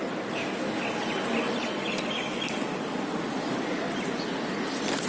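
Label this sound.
parakeet wings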